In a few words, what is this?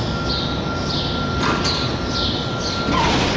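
elevator door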